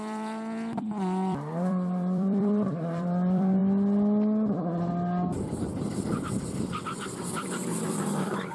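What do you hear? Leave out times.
Rally cars driven flat out one after another, among them a Subaru Impreza and a Peugeot 206. Their engines rev hard and climb in pitch through the gears, with a sudden drop at each gear change, and the tyres squeal in places.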